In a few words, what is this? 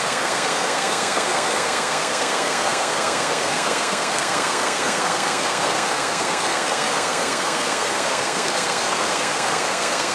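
river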